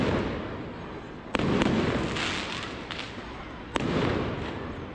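Aerial firework shells bursting overhead: three sharp bangs about every two seconds, each followed by a rolling echo that fades away.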